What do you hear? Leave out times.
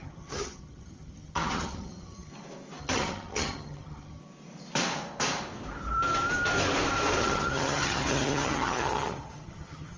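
Steel scaffold tubes and boards knocking and clanking as they are handled, a string of sharp metallic impacts.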